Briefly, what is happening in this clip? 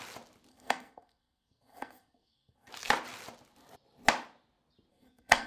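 Knife chopping on a cutting board.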